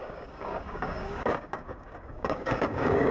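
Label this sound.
skateboard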